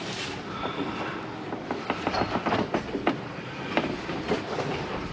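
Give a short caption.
Irregular clattering: many quick clicks and knocks of hard objects.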